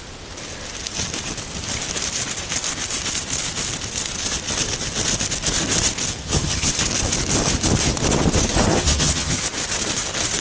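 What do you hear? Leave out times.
Thin gold leaf foil crinkled and rustled between fingers right at a microphone.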